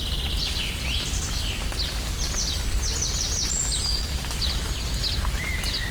Beselich, Niedertiefenbach - Sunday morning village ambience
sunday morning village ambience, it has rained
(Sony PCM D50, DPA4060)
Beselich, Germany, 13 July 2014